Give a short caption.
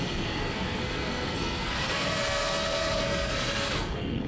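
Four-motor radio-controlled air boat's electric motors and propellers whining steadily.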